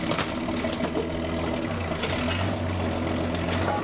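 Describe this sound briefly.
Large forklift's engine running steadily as it carries and sets down a heavy rolled-up tank track, with a few short knocks.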